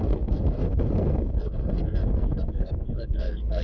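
Low rumble of engine, tyre and wind noise inside the cabin of a BMW being driven at speed around a race track. About three seconds in, the engine settles into a steady drone.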